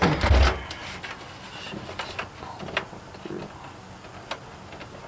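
Cables and a plastic connector being fed through the back of a computer case, rubbing and knocking against the case: a sharp knock about half a second in, then a few faint clicks.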